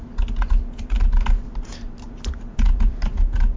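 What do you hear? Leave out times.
Typing on a computer keyboard: a run of quick keystrokes in irregular bursts, over a steady low hum.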